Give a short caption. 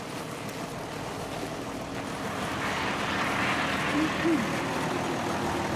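Street traffic on a snowy road: cars driving past.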